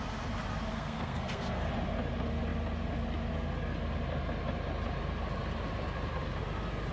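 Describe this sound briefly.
Heavy diesel earth-moving machinery running steadily under work.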